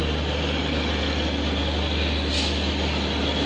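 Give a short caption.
A steady, loud, low drone of a running vehicle or machine: a constant hum under a broad noisy rumble that barely changes throughout.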